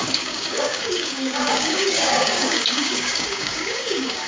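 Coconut fritters frying in hot oil: a steady sizzle, with a sharp click about three seconds in as the wooden spatula hits the pan. A faint voice wavers in the background.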